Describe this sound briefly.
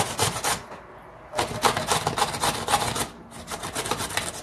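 Zucchini grated by hand on a stainless steel box grater: quick, rhythmic rasping strokes of the vegetable over the blades.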